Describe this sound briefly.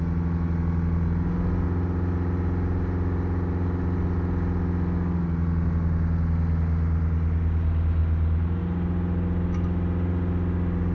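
Workover rig's engine running steadily.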